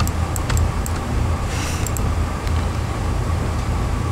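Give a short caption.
Scattered, irregular clicks of a computer mouse and keyboard at a desk, over a low steady hum.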